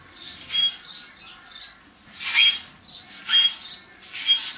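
Green Scotch-Brite abrasive pad scrubbed along a dirt bike's metal steering stem, scouring off rust: four separate rasping strokes, about one a second, each with a short high squeak.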